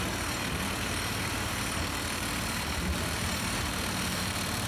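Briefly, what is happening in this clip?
Komatsu PC350 excavator's six-cylinder turbocharged diesel engine (SAA6D114E-3) running steadily.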